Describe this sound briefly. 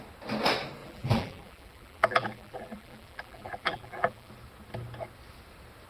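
Metal knocks and clanks from the lathe's tool post being loosened, swung and set to 45 degrees.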